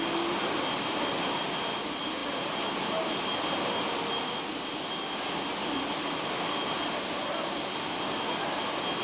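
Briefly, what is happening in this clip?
Steady, loud hiss and rush of air in an automated spray-painting booth while robot arms spray a semi-trailer body, with a thin steady high tone underneath.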